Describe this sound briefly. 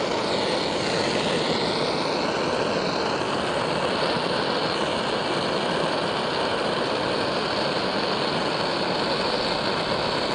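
Handheld gas torch flame hissing steadily as it heats the necks of brass rifle cases for annealing.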